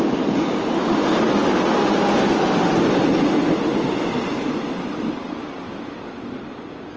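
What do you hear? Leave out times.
Korail Class 311000 electric multiple unit running through the station at speed without stopping.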